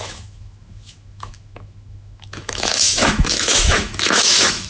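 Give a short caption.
Glossy slime being stretched, folded and pressed by hand: sticky squishing with clusters of sharp crackling clicks and pops, in bursts with short pauses between them.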